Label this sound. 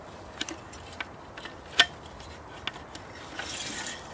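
folding table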